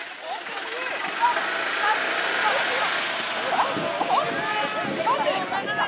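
Distant calls and shouts from players and people along the sideline of an outdoor soccer game, over a rushing noise that swells in the middle and eases toward the end.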